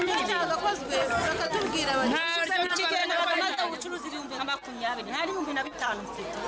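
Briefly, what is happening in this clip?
Speech only.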